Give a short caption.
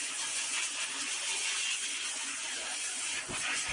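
Sandblast cabinet gun blasting rust off a pressed-steel toy airplane part.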